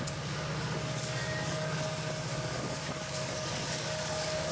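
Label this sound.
freight train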